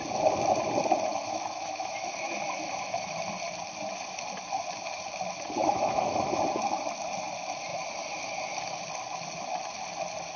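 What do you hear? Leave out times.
A scuba diver's regulator exhaust heard underwater.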